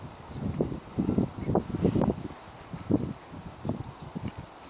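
Hoofbeats of a cantering horse on a soft arena surface: dull, irregular thuds, loudest in the first half and then fainter.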